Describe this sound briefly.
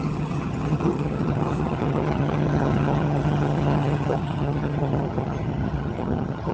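Road traffic passing: motorcycle and truck engines running.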